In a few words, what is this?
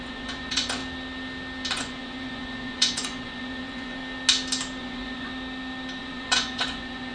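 angle grinder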